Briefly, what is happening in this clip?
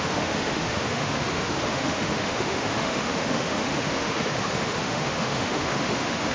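Small waterfall and the stream below it rushing over rocks, a steady, even wash of water noise.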